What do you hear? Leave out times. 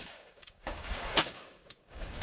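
Semi-automatic AR-15 rifle (.223/5.56) shots: four loud, sharp cracks at uneven intervals, each with a short echo, and fainter shots in between.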